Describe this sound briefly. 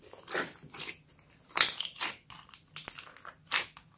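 Hands kneading, pressing and folding a large ball of glossy slime.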